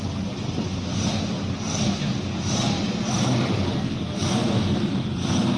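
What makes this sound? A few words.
car engine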